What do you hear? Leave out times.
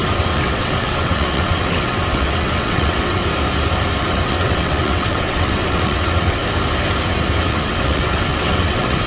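Piston pin-honing machine's motor running steadily, a constant low hum with a faint whine, while piston pin bores are honed.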